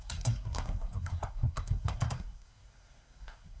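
Typing on a computer keyboard: a quick, steady run of keystrokes that stops about two and a half seconds in.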